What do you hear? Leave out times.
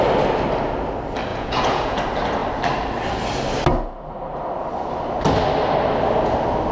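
Ice hockey skates scraping and carving on the ice. Two sharp, loud cracks of pucks.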